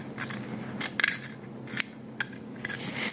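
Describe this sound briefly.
Irregular small metallic clicks and clinks as an AR-15 dust cover, its torsion spring and hinge rod are handled against the upper receiver while the spring is rewound under tension and the rod threaded through the hinge.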